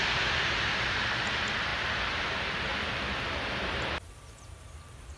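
Turboprop airliner engine noise, a loud, steady rushing that cuts off suddenly about three and a half seconds in. After that there is only a much quieter low rumble with a faint steady tone.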